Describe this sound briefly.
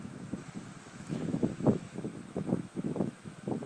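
Irregular soft, muffled taps and rustle, in the rhythm of fingers typing on a phone's touchscreen close to its microphone, over a steady background hiss.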